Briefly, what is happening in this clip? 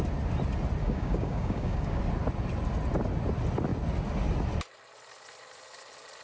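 Air-cooled Volkswagen bus on the move, heard from inside the cab: its rear-mounted flat-four engine and road noise make a loud, dense low rumble.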